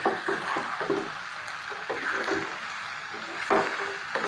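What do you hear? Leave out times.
A spoon stirring vermicelli upma with vegetables in a steel pan, scraping and knocking against the metal in an uneven rhythm over a steady sizzle from the hot pan.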